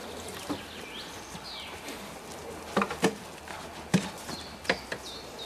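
Knocks and clunks of a metal washtub being handled and carried, ending in a loud thump as it is set down on a box near the end. Faint high chirps run behind.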